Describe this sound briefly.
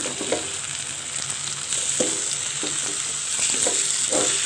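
Flaked fish, grated coconut and sautéed onion sizzling in an oiled metal kadai while a perforated metal spatula stirs and scrapes the pan.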